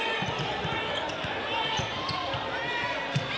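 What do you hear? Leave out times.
Basketball dribbled on a hardwood gym floor under steady crowd chatter in a large echoing gym.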